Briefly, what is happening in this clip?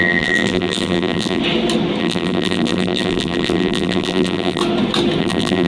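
Docklands Light Railway train's door-warning tones.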